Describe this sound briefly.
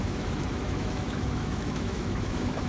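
Water running steadily down a tiled water-feature wall, with a faint steady low hum underneath.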